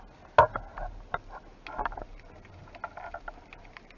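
Underwater handling noises from a speargun and fish stringer while a speared fish is threaded on: irregular clicks and knocks, the sharpest about half a second in, with short scraping noises between them.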